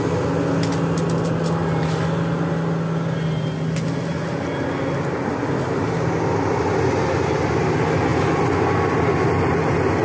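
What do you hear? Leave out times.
Sany SY365H hydraulic excavator's diesel engine running steadily under working load as it digs and swings through stumps and roots.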